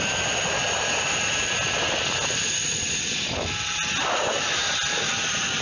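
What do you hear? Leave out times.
Zipline trolley pulleys rolling fast along the steel cable: a steady whir with a faint high whine, mixed with wind noise on the microphone.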